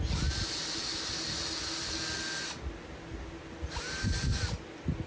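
Electric drill motor run twice, first for about two and a half seconds and then for about a second; each time it spins up quickly to a steady whine and then stops. Knocks from handling come around the runs.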